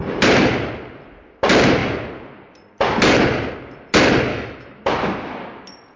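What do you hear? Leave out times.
About ten pistol shots fired in uneven groups during an IPSC shooting stage. Each shot is sharp, with a long echoing tail.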